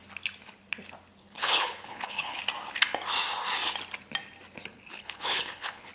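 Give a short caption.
A man eating braised noodles from a ceramic bowl.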